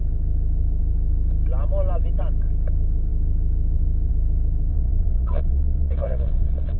Taxi Bucharest
driving in cab, Bucharest 11-2011